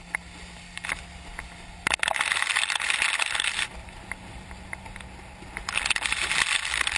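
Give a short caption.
Rushing wind and churning water spray buffeting a helmet-mounted camera while being towed on a surfboard at speed behind a jet ski.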